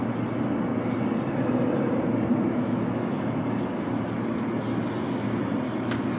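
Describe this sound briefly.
Steady distant traffic hum outdoors, an even background noise that holds level with no distinct events.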